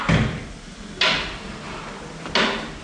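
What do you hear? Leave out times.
Cordless impact wrench hammering in two bursts, tightening the variator nut on a 50cc scooter's belt drive.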